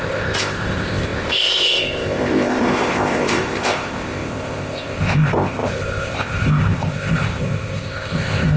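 Workshop noise under a raised car: a few sharp metal clicks as a steel socket is fitted onto the lower engine-mount (torque rod) bolt, over a low engine hum that comes and goes. A short horn-like toot sounds about one and a half seconds in.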